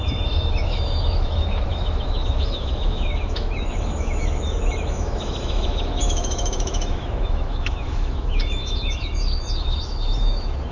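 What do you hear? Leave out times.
Several birds singing and calling over one another with chirps and trills, over a steady low rumble.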